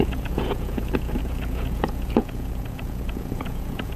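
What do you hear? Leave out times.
Small irregular clicks and taps of fingers and metal parts as a Hamilton 916 pocket watch movement is fitted into its case.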